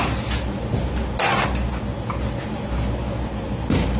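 Sharp knocks and light clatter of objects being handled at a workbench, the loudest knock about one and a half seconds in and a smaller one near the end, over a low steady hum.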